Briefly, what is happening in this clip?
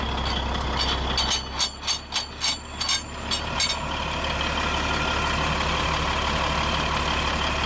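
A large engine idling steadily.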